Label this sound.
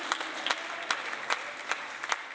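applause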